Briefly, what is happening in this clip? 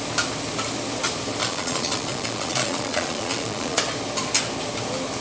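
Rice sizzling on a hot teppanyaki griddle while a metal spatula scrapes and taps the steel plate, with sharp clicks scattered throughout over a steady frying hiss.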